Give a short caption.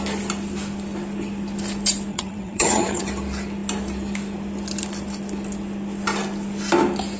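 Metal pot, serving spoon and dishes clinking and clattering as cooked curry is dished out, with a few sharp knocks among them.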